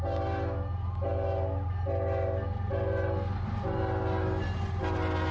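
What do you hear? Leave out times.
Kansas City Southern diesel freight locomotives passing close by, sounding their multi-note air horn in a string of about seven short blasts over the steady low rumble of their engines.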